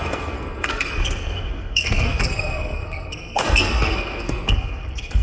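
Badminton doubles rally: rackets strike the shuttlecock about once a second, each crisp hit followed by a brief ringing ping, with players' footsteps thudding on the wooden court floor.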